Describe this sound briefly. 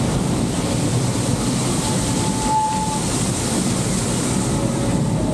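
Narrow-gauge steam train running along the track, heard from an open-sided passenger car: a steady rumble of wheels on rails.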